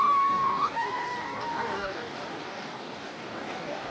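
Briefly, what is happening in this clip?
A person screaming loudly as the canyon swing jumper drops.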